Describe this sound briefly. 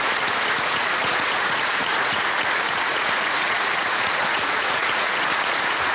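Large audience applauding steadily and at length, a dense unbroken clapping.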